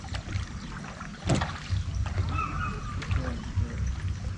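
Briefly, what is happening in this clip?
Paddle strokes and water splashing around a small boat made of halved plastic drums being paddled, over a low rumble.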